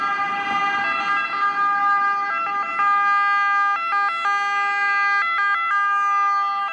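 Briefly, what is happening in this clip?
Sirens of several civil-protection emergency vehicles sounding at once as they drive past in convoy, their tones overlapping into a loud, steady wail.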